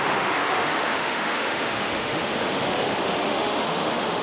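Steady rushing noise of sea surf breaking, even and unbroken.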